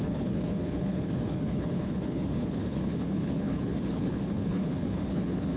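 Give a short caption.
Steady cabin noise of an Embraer E175 jet in flight: an even rush of airflow and engine hum, heaviest in the low range, with a faint steady tone running through it.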